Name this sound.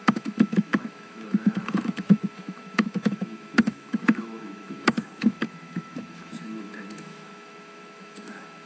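keyboard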